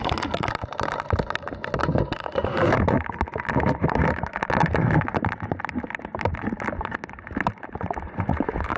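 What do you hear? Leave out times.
Heavy rain falling, heard as dense, irregular taps of drops landing on and close around the camera over a steady hiss of rain.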